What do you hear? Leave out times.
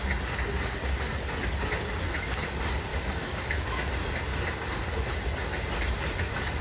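Covered hopper freight cars rolling past on the rails: a steady low rumble with rapid clicks and clacks from the wheels.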